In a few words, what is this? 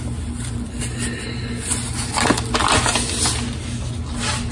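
food handling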